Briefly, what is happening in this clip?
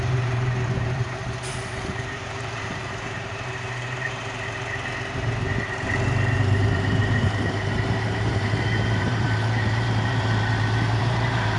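Volvo semi-truck tractor's diesel engine running as the truck drives slowly across snow.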